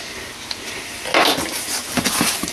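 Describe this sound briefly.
Cardboard box flaps being pulled open and folded back by hand.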